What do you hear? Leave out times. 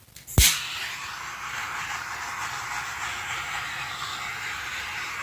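Handheld butane torch clicked alight.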